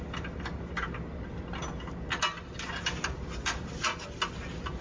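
Scattered sharp metallic clicks and clinks of a 13 mm wrench and socket being fitted and worked on a steering-rack mounting bolt, over a steady low hum.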